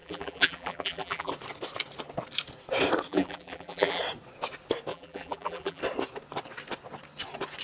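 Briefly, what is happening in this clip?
Close-miked eating of spiced lobster: chewing and biting, with shell pieces clicking and cracking in irregular bursts.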